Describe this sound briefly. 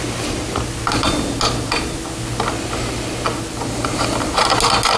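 Small metal clicks and scrapes of a lock nut being threaded onto a threaded rod and tightened down with a wrench, in short, irregular strokes.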